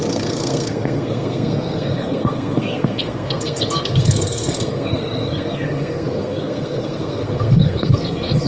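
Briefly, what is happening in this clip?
Marsh wren singing: buzzy, rattling trills repeated several times.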